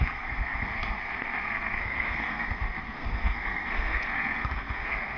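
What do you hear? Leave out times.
Wind buffeting the microphone of a handlebar-mounted camera on a mountain bike rolling over a rough gravel track.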